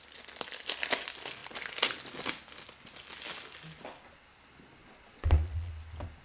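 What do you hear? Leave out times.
Foil trading card pack wrapper being crinkled and torn open.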